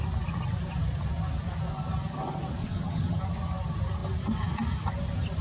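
Distant low rumble of a Boeing 737's twin jet engines at low taxi thrust as the airliner turns slowly on the runway, with a high insect trill in short pulses over it. A single sharp click about four and a half seconds in.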